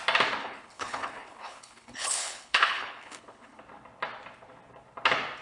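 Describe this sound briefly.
Milwaukee M12 2457 cordless 3/8-inch ratchet run against a nut in several short bursts with metallic clattering, straining to break free a nut torqued to 25 ft-lbs.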